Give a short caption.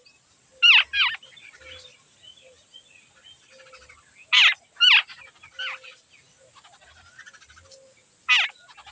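Jungle babblers calling.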